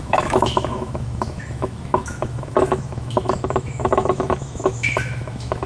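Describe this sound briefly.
Irregular clicks, taps and scuffs, sharp and uneven, over a faint steady low hum.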